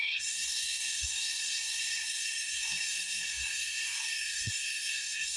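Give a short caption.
Cicadas calling: a steady, high-pitched buzzing drone.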